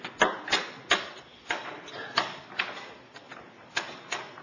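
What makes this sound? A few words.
chess pieces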